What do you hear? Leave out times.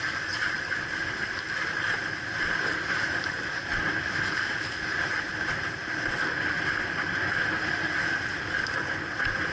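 Windsurf board planing over choppy sea: water rushing and chop slapping against the hull, with wind buffeting the camera and a steady high hiss.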